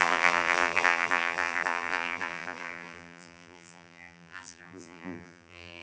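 Audience applauding, a dense patter of many hands that fades away about two and a half seconds in, leaving near quiet with a few faint soft sounds.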